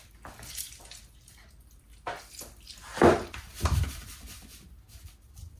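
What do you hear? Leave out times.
Scattered knocks and light clatter of objects being handled.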